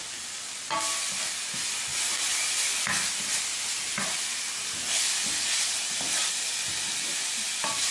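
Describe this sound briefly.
Diced bacon and onion sizzling in a frying pan, stirred and scraped around with a wooden spatula, with many short scraping clicks.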